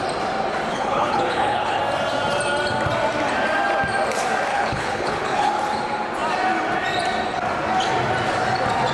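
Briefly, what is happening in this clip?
Live sound of a basketball game in a gym hall: indistinct voices of players and spectators with basketball bounces on the hardwood floor, echoing in the large room.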